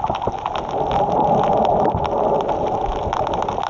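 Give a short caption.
A snorkeler breathing in and out through a snorkel, heard close up through a camera mounted on the snorkel.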